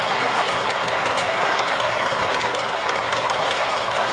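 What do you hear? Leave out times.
O-gauge model train running past on its track.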